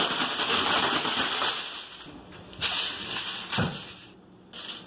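Aluminum foil being pulled from its box, torn off and crinkled, in several spells of rustling and crackling, with one sharp snap about four seconds in.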